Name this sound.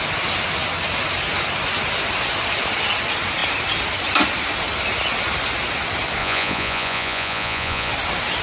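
background noise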